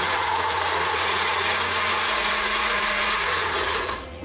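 Countertop blender running on its ice-crush setting, chopping ice in a milkshake mix of milk, ice cream, Nutella and banana. It stops about four seconds in and starts again just before the end.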